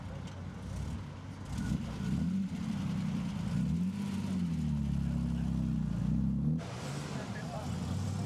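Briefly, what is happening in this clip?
Classic British sports car engines revving and pulling away in turn, rising and falling in pitch as they accelerate.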